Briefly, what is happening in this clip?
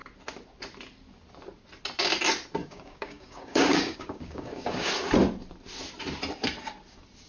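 Cardboard packaging being handled: an outer cardboard sleeve scraped and slid off a model-car display box, with rustling and scattered taps and knocks.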